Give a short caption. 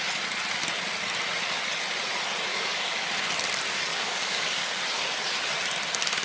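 Live-steam scale locomotive with Walschaert valve gear running along its track, a steady hiss of steam and running noise with no distinct beat. It is running almost in mid-gear, at short cutoff, which its well-set valves allow.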